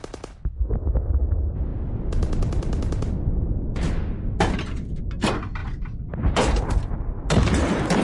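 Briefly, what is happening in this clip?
Automatic rifle fire from Kalashnikov-type rifles.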